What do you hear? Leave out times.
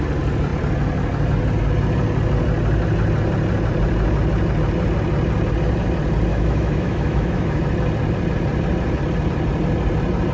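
Mercedes-Benz 911 truck's diesel engine idling steadily after an overhaul, heard from inside the cab.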